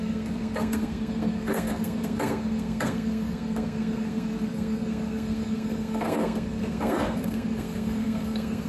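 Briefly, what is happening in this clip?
Scattered light clicks and knocks of metal being handled at a rusted steel wheel arch, over a steady machine hum.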